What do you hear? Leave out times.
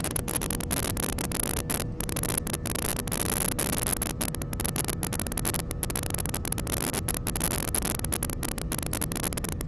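Airliner cabin noise during the takeoff run: the engines at takeoff power and the runway rumble, loud and steady.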